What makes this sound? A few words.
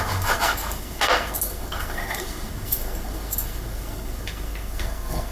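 knife cutting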